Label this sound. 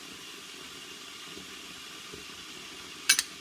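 espresso machine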